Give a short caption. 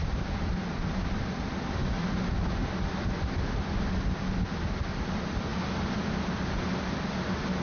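Steady drone of a cruise boat's engine, with a constant low hum, wind buffeting the microphone and water rushing past the hull.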